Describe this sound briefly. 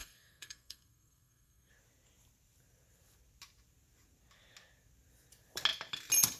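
Scattered light metallic clicks and clinks from ratchet strap buckles and shock absorber parts being handled.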